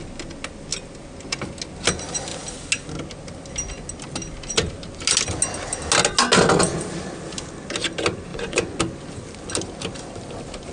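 Small hard handling noises as control wires and a small screwdriver are worked into the terminal block of a variable frequency drive: scattered light clicks and taps, with a louder flurry of rustling and clacking about five and a half to six and a half seconds in.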